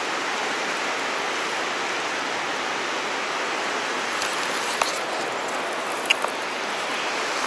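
Steady rushing of a fast stream flowing through a narrow rock channel, with a few short sharp clicks about five and six and a half seconds in.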